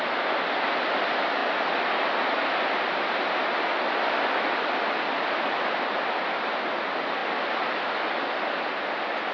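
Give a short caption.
Ocean surf: a steady rushing wash of waves that swells and eases slowly, with no distinct single crashes.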